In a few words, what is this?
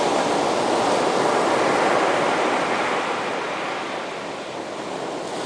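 ocean waves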